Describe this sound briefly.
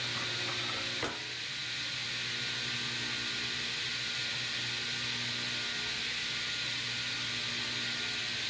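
Table saw running with its motor's steady hum while its blade cuts into a wooden board, rasping through the wood.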